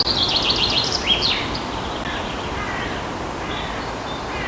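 Park ambience with small birds chirping: a quick run of high chirps in the first second and a half, then a few scattered fainter ones over a soft background hush.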